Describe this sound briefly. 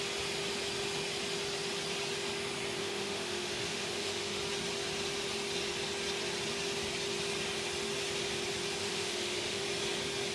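MultiCam 3000 series CNC router spindle running steadily as it machines vinyl-covered aluminum sheet: a constant pitched whine over a steady rushing noise.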